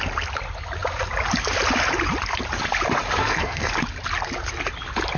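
Shallow muddy paddy water splashing and sloshing as hands grope through it for fish, with many small, scattered splashes and drips.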